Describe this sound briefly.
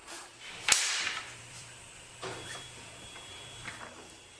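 A steel hand blade scraping thin shavings off a wooden sword piece, over a steady low hum.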